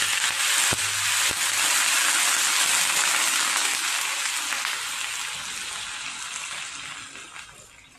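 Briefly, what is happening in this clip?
Water poured into a hot wok of fried chicken feet and aromatics, hitting the hot oil with a loud hissing sizzle and a few sharp pops.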